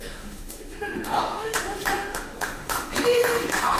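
Audience clapping that starts about a second in and grows into many individual claps, with voices mixed in.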